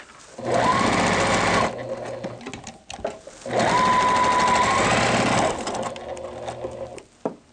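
A Juki sewing machine stitching patchwork pieces in two short runs: one of about a second, then one of about two seconds, each with a steady motor whine. Faint fabric handling in between.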